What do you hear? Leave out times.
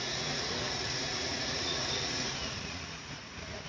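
Disinfectant spray booth misting.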